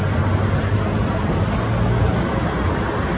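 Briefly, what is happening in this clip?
Steady road-traffic noise from a busy city avenue: a continuous low rumble of passing cars and other vehicles.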